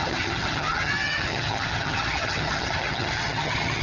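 Steady rush of water from the RAS filter's return outlet pouring into a tilapia pond, with light splashing from fish feeding at the surface.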